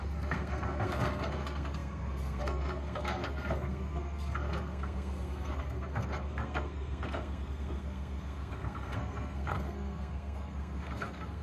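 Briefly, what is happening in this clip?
Heavy diesel earthmoving machinery (excavator and dump truck) running steadily with a low drone.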